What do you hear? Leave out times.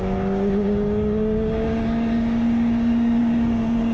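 Kawasaki Ninja ZX-25R's 250 cc inline-four engine running as the bike rides along.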